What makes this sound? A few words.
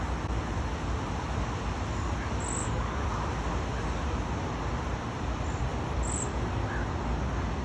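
cedar waxwing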